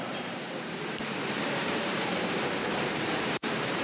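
Steady, even background hiss with no voice, broken by a very brief dropout near the end.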